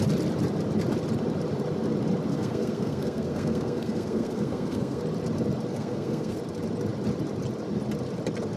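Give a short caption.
Jet airliner cabin noise on the runway during the landing roll.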